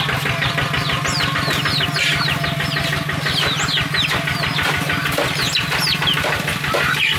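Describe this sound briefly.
Long wooden pestle pounding shredded plant stalks in a hollow log mortar.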